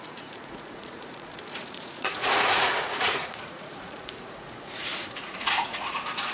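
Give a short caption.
Batter and filling sizzling in hot bungeoppang (fish-shaped pastry) molds, a steady hiss broken by scattered metal clicks and knocks.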